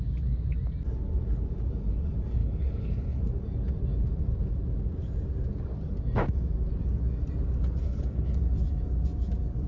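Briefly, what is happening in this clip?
Steady low rumble of engine and road noise inside a moving vehicle's cabin.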